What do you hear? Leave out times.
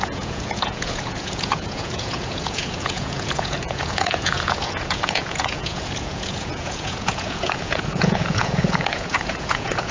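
A husky–pit bull mix dog chewing a raw chicken, with sharp crunches of bone.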